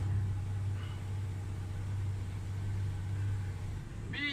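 Tata Prima 3338 dump truck's diesel engine running with a steady low drone while driving on a gravel road. About three and a half seconds in, a short high voice-like cry falling in pitch rises over it.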